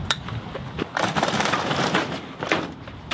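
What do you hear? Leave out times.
Metal wheeled stretcher rattling, clicking and knocking as it is lifted and pushed into the back of a van.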